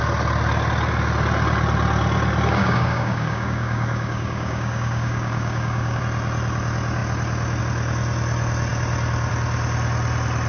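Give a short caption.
Case CX90 tractor's diesel engine idling steadily.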